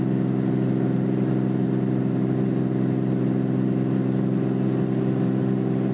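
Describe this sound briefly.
Helicopter engine and rotor running steadily, heard from inside the cabin: a loud, constant drone with several steady low tones.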